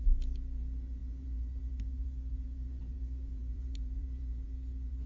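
Steady low electrical hum with a faint steady higher tone, and a few faint ticks scattered through.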